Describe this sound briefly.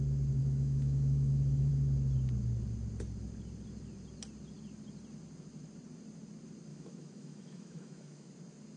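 A boat motor runs with a steady low hum.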